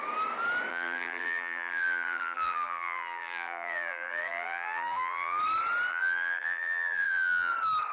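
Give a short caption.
Fire engine siren wailing.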